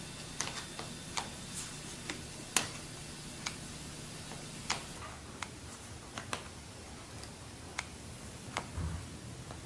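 Kitchen shears snipping the edge of raw pie dough: faint, sharp clicks of the blades closing, irregularly spaced, roughly once a second.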